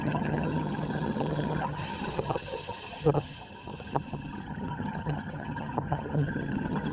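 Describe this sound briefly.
Underwater sound of a scuba diver breathing through a regulator.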